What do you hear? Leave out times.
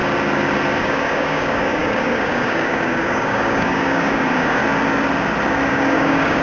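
Diesel engine of heavy demolition machinery running steadily, with its pitch wavering slightly and no crashes of debris.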